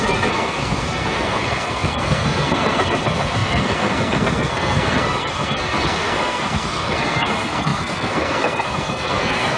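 Freight train of loaded container flatcars rolling past close by: a steady loud rumble, with wheels clacking over the rail joints.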